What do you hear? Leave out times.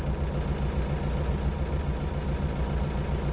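Mercedes-Benz MB trac 800 tractor's diesel engine idling steadily.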